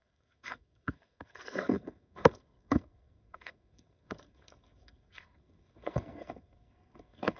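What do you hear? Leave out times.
Irregular crunching and scraping on stony, gravelly ground, in short bursts with brief quiet gaps between them.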